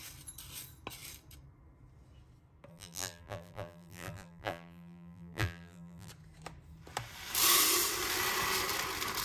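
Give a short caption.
A wooden spoon clinking and scraping in a steel mixer-grinder jar of ground sambar powder, in short separate strokes.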